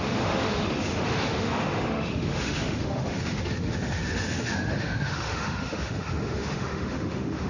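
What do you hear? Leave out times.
Loud wind buffeting the microphone, with skis running in the groomed classic track, during a straight downhill run on cross-country skis.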